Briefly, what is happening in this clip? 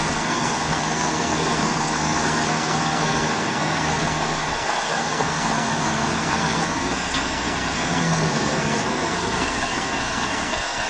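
Heavy vehicle engine running steadily.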